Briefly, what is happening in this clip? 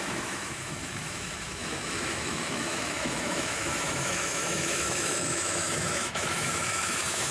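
Model steam train running on the layout track, a steady rolling rumble with a hiss that grows louder as the saddle tank locomotive and its coaches approach and pass close by.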